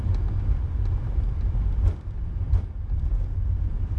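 Heavy, steady low rumble of an Airbus A340-300 rolling fast down the runway on its landing rollout, heard inside the flight deck. Two short clicks come about two seconds and near three seconds in.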